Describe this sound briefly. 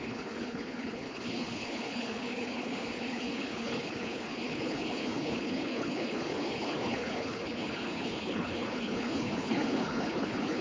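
Canadian National double-stack container freight train passing close below: a steady rumble of steel wheels running on the rails.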